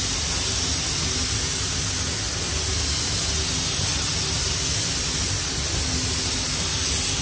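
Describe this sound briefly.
Gravity-feed spray gun hissing steadily as it sprays primer onto a car's rear door and quarter panel. Under it runs the even rush and low hum of the spray booth's air flow.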